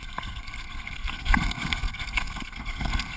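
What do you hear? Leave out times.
Mountain bike rolling fast down a rocky dirt singletrack: a steady rush of tyre and trail noise, broken by frequent sharp knocks and rattles as the bike hits rocks.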